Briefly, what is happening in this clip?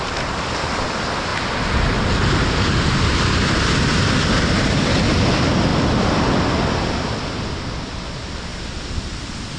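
Small Pacific Ocean surf breaking and washing up the sand, a continuous wash that swells and ebbs.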